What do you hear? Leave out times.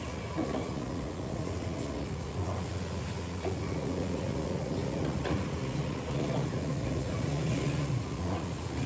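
Bakery dough machines running.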